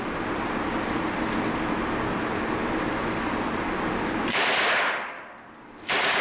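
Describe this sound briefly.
A Swedish K M/45-pattern 9mm submachine gun (Egyptian Port Said) firing full-auto from an open bolt.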